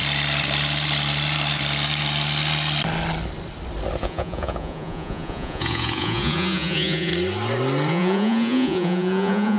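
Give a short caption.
Porsche 991.2 Carrera S 3.0-litre twin-turbo flat-six, breathing through a valvetronic catback exhaust and catless downpipes, cold-started.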